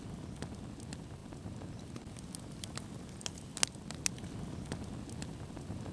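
Wood campfire crackling, with sharp pops scattered through it over a steady low rumble; the loudest pops come right at the start and about three and a half seconds in.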